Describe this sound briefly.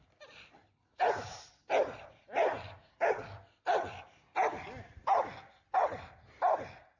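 A dog barking over and over: one bark, a short pause.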